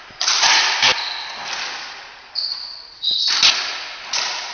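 Racquetball rally: several sharp smacks of the ball off racquets and the court walls, each ringing out in the enclosed court. A brief shoe squeak on the hardwood floor is heard about halfway through.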